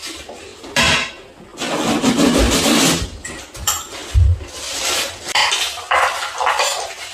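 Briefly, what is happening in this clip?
Spoons and forks clinking and scraping against plates and bowls during a meal: several sharp knocks.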